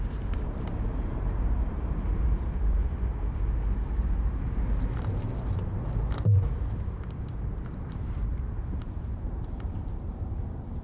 leipzig, karl-heine-platz, auf einer bank unter bäumen.
auf einer bank im park, stille, die straße von ferne.
Leipzig, Deutschland, 31 August